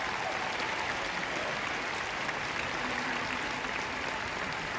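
Large arena crowd applauding, a dense steady clapping that eases slightly toward the end.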